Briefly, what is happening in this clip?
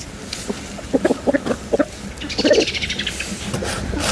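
Chickens clucking near a wood fire.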